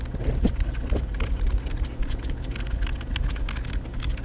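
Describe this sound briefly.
Stylus tapping and scratching on a tablet screen while handwriting, a quiet run of many small irregular ticks.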